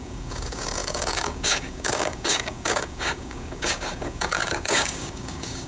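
Fiskars micro-tip scissors snipping through white cardstock in a string of short, separate cuts, the sharpest one about four and a half seconds in.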